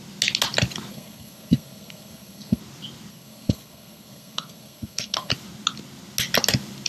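Scattered computer keystrokes and clicks, several coming in quick clusters of three or four taps, over faint room hiss.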